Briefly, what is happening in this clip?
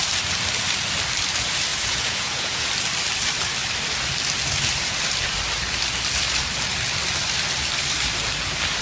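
Dancing water fountain's jets falling and splashing into its pool: a steady splashing hiss with a low rumble underneath.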